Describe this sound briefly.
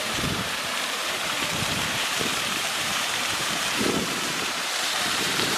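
Plaza fountain jets splashing into their basin: a steady rushing hiss of falling water.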